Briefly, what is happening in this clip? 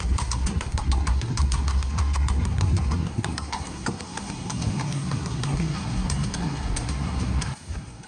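Ridden horse's hooves clip-clopping on an asphalt street in a quick, even rhythm, over a low rumble.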